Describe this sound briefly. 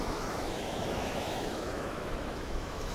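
Ocean surf breaking and washing up a sandy beach, with wind buffeting the microphone.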